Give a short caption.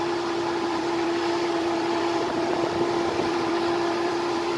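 Steady hum of a standing locomotive's cooling blowers and auxiliary machinery: a constant mid-pitched drone over an even whirr, unchanging throughout.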